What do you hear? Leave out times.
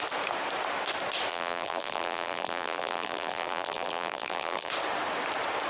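Wood campfire crackling, with sharp pops from the burning sticks scattered irregularly throughout, a few much louder than the rest.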